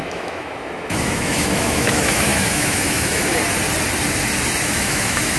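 Outdoor street noise that starts abruptly about a second in: a steady rush of wind on the microphone over traffic rumble, with faint voices of passers-by.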